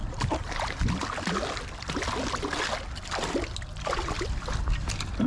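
Water splashing and sloshing, with scattered rustles and clicks, as a hooked channel catfish is brought in through the shallow floodwater at the bank.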